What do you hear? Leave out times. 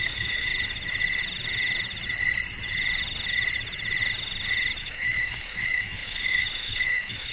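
A chorus of night insects, crickets among them, calling steadily. Several calls overlap.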